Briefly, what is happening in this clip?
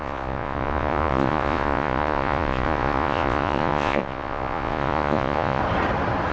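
White plastic tubing being handled and pushed through the holes of a wooden cable reel, scraping and knocking against the wood in scattered clicks and thumps, over a steady low background rumble.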